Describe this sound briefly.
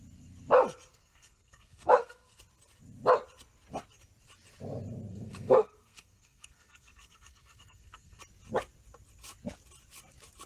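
A machete chopping and shaving a wooden stick to shape it into a sledgehammer handle.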